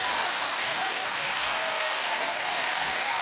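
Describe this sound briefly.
Studio audience applauding at a steady level.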